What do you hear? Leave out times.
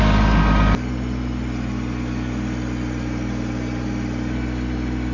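Kubota LX2610 compact tractor's three-cylinder diesel engine running steadily as the front-loader grapple works.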